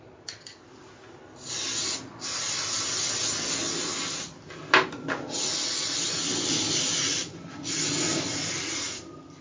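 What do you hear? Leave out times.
A knife scrapes and rustles as it cuts through a sheet of foam, with a few sharp clicks.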